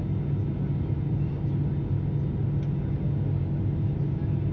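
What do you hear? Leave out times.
Airbus A320-214's CFM56 turbofan engines heard from inside the cabin.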